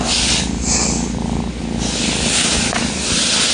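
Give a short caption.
A young tabby kitten purring softly and steadily close to the microphone.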